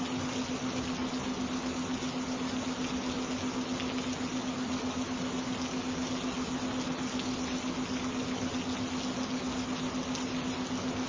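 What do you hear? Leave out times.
Steady recorded rain: an even, unbroken hiss, with a steady low binaural tone held underneath.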